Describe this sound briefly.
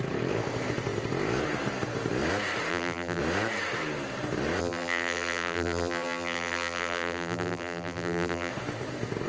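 49cc Minarelli two-stroke scooter engine (1E40QMB) breathing through a Leo Vince ZX expansion-chamber pipe, idling steadily.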